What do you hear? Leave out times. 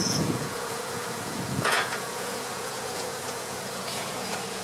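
Honey bees buzzing around an open hive.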